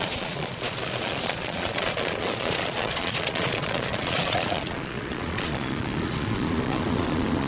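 Shelled corn pouring from a feed bag onto bare ground, the kernels hitting in a dense patter of small clicks. About four and a half seconds in it turns to a softer, lower rustle as the pour eases and the bag is handled.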